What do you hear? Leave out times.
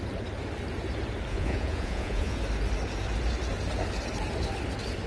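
River water flowing steadily: an even rush with a low rumble beneath it.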